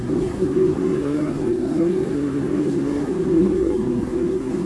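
Honda CBR600RR's inline-four engine running at steady low revs, an even hum with no rise or fall in pitch, as the motorcycle creeps through stop-and-go traffic.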